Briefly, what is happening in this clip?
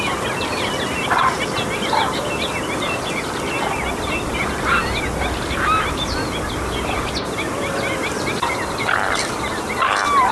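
Poultry calling.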